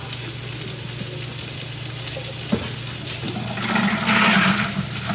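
Breaded pork steaks frying in butter in a skillet: a steady sizzle with fine crackling over a low hum. A louder stretch of noise comes about three and a half seconds in and lasts about a second.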